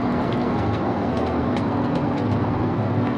FX Tank Mix 1 Speeds-1234
mixture of mechanical sounds. motors clicks and squeaks.
inspired by military tank
motorized, machine, tank, mechanical, squeaky, rolling